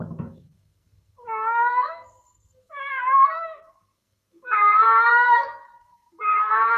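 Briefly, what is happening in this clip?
Male cat meowing loudly, six drawn-out calls with a wavering pitch, coming one after another after a few faint knocks. It is a tomcat calling while searching for a female.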